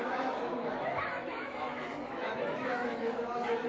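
Chatter of several people talking at once in a room, the voices overlapping so that no single speaker stands out.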